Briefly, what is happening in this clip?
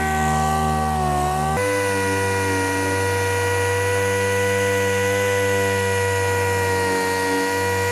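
Air-powered dual-action orbital sander running steadily on body filler over a steel trunk lip.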